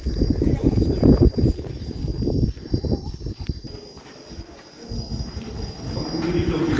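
Footsteps crunching on gravel while walking, with a steady high insect drone behind. The crunching dies away about four seconds in.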